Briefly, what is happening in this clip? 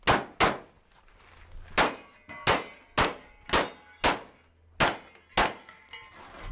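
Rapid pistol fire on a shooting-course stage, about fourteen shots in quick pairs and short strings, with steel targets ringing as they are hit.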